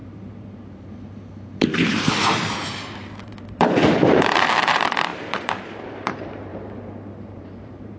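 Single-shot aerial firework shell: a sharp launch bang about two seconds in, followed by a fading hiss as it rises. The shell bursts with a loud report about two seconds later, followed by a second or so of dense noisy rush and then a few separate sharp pops.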